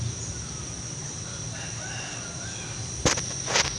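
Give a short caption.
Insects calling with a steady, high-pitched trill.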